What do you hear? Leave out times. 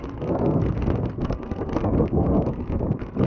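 Wind buffeting the microphone of a camera on a moving bicycle: a steady, flickering rush of noise with no break.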